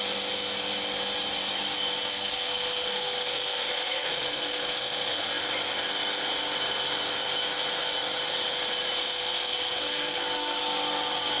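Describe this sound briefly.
Foam profile-pressing machine running steadily as its studded roller works a foam slab: an even hiss with a constant high whine and lower hums.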